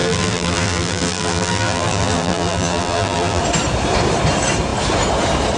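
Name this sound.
freight train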